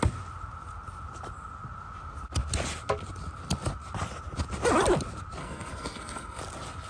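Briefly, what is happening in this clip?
Hands handling a fabric backpack.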